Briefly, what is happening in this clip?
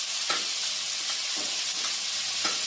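Watermelon rind pieces, dried red chillies and tomatoes sizzling in hot oil in an aluminium kadai, with a metal ladle scraping and clinking against the pan as they are stirred.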